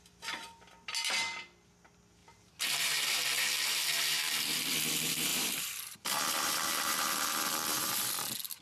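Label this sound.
electric ratchet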